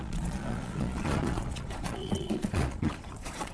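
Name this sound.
plastic bottle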